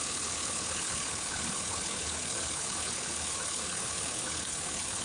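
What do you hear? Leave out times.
Chevrolet 2500 pickup's engine idling steadily with an even low pulse, run during a cylinder drop test in which ignition coils are unplugged one at a time to find the misfiring cylinder.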